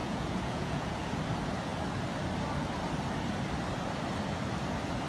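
Torrent of muddy floodwater rushing past: a steady, even rushing noise with no breaks.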